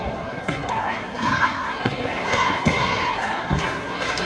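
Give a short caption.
Basketball being dribbled on a hardwood gym floor, a string of bounces, under the shouts and chatter of players and spectators echoing in the gym.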